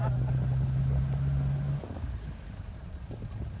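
Vehicle engine running with a steady low drone that falls away about halfway through as it eases off, leaving road and wind noise; a short horn toot sounds right at the end.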